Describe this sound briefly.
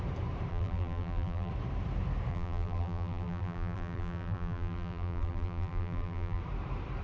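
Three TasRail diesel-electric locomotives (TR12, 2009 and 2054) running coupled as light engines, with no train behind them, passing and drawing away.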